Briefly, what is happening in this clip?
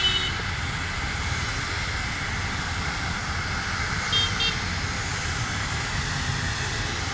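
Steady jet engine noise from airliners on the airfield.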